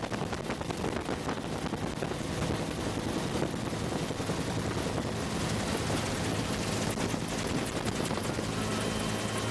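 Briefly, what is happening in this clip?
Bell UH-1 Huey helicopter in flight, heard from inside its cabin with the doors open: steady, loud rotor and engine noise with a thin high whine running over it.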